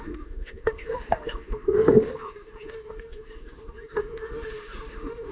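Muffled underwater sound picked up by a camera while snorkeling: a steady dull wash with scattered sharp clicks, and a louder bubbling gurgle about one and a half seconds in.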